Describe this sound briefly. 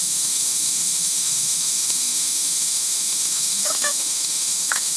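Chopped onion, capsicum, carrot and pineapple sizzling in oil in a frying pan, with the taps and scrapes of a wooden spatula stirring them.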